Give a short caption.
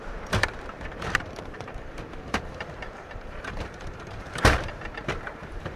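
Table hockey game in play: the metal control rods sliding and turning, the plastic players clattering, and the puck clacking against sticks and boards. A few sharp knocks stand out.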